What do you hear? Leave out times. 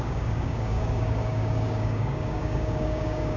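Scania K360UA articulated bus heard from inside the passenger cabin while driving: a steady low engine drone with a thin whine that rises slowly in pitch as the bus gathers speed.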